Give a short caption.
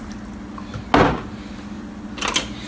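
Liquid being poured into a pot of raw meat and blended tomato-pepper mix, splashing in short spells.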